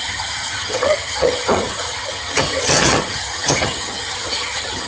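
Light knocks and a few short hissing bursts from the cleaning of a wall-mounted air conditioner with its front panel held open, over a steady faint hiss. The longest and loudest burst comes about two and a half seconds in.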